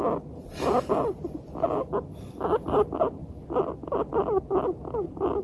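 Guinea pig making a run of short, quick 'pu-pu-pu' chutting calls, about three a second, the contented chatter of a guinea pig in a good mood.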